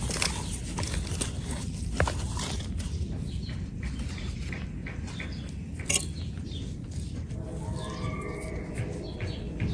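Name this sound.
background noise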